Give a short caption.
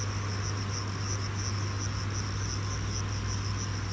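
Crickets singing, a faint continuous high pulsing trill, over a steady low hum.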